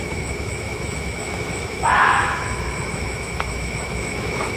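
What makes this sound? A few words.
fox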